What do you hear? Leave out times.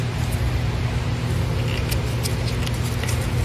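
Horizontal boring mill running with a steady low hum as it drives a 1-1/4-12 tap into a lead screw nut, with many small scattered metallic clicks over it.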